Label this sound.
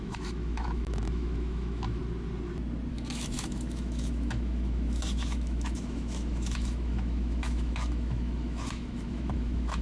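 knife chopping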